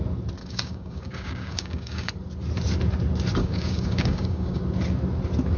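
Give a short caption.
Nitrile-gloved hands pressing a Birkenstock cork footbed down onto a new rubber sole: soft rubbing and crinkling with a few sharp ticks, over a steady low hum.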